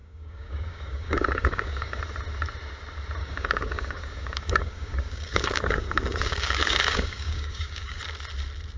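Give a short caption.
Volvo XC90 SUV driving through deep puddles on a track, its wheels throwing up water that splashes and spatters against the body, over a low rumble of tyres and engine.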